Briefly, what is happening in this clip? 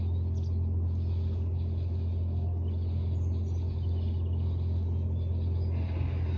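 A steady low mechanical hum, like a distant motor, with birds chirping now and then.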